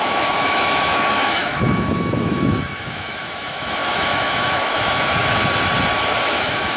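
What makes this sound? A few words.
hair dryer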